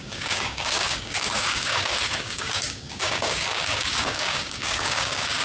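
Strip of small plastic zip bags of diamond-painting drills crinkling as it is handled, a continuous run of irregular rustles.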